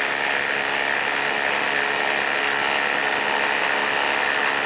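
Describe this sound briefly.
FLEX 24V brushless impact driver hammering steadily as it drives a long lag screw into a log.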